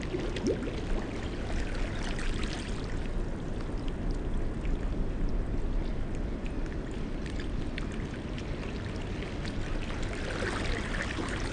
Amble Pier, Morpeth, UK - pattering waves ... up ..? and back ..?
Amble pier ... pattering waves ... waves producing a skipping effect by lapping metal stancheons that separate the main stream from a lagoon ... recorded using a parabolic reflector ...